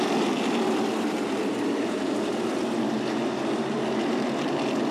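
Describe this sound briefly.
A pack of V8 modified race cars running at speed around the track, their engines blending into one continuous drone.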